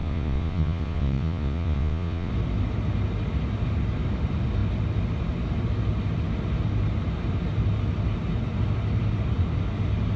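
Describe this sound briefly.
Boeing 747-400 taxiing, heard from inside the cabin over the wing: a steady low rumble from the engines at taxi power.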